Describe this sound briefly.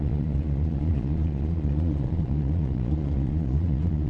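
Steady low rumble inside the cabin of a Boeing 747-400 as it taxis: engine noise at low thrust mixed with the roll of the wheels.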